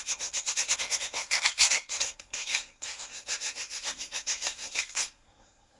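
Hand file rasping in quick back-and-forth strokes across a piece of cuttlefish bone, grating it to a calcium powder. The strokes stop about four and a half seconds in.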